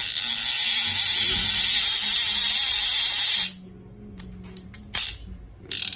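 Right-hand level-wind sea-fishing reel with a line counter whirring steadily as it spins for about three and a half seconds, then stopping abruptly. A few light clicks follow as the reel is handled.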